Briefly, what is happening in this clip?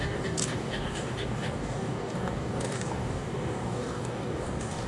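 A dog panting steadily and close to the microphone as it walks.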